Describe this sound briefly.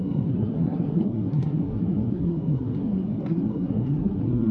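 Steady cabin roar of an Airbus A330 airliner in flight, engine and airflow noise heard from inside the cabin.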